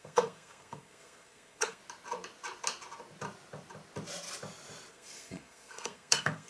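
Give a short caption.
Irregular knocks, taps and clicks of wooden panels and fittings being handled and fastened by hand while a wooden cat-litter cabinet is assembled, with some rubbing in between.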